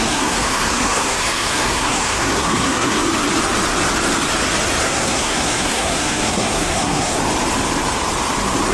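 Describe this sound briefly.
Howling wind.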